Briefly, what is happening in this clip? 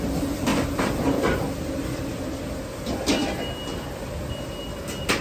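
Battered chicken pieces deep-frying in a wok of hot oil over a commercial gas wok burner: a steady low rush with frying noise.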